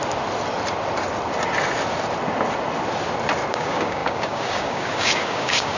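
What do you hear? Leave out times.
Wet sticks being pushed into the fuel opening of a StoveTec rocket stove.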